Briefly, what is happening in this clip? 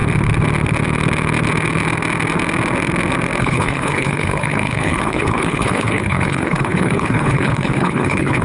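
Sport motorcycle engine running at a steady cruise, with rushing air over it.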